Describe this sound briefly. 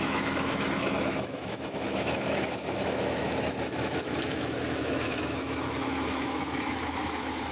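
Sonalika DI Supreme tractor's diesel engine running steadily as it drives a rotavator tilling soil.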